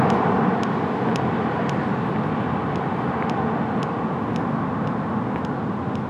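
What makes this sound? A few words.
traffic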